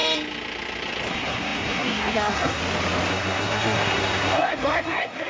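An SUV engine revving hard under load, its pitch climbing slowly over a few seconds, as a four-wheel-drive stuck in deep mud is pulled free on a tow strap by another jeep. Men call out over it.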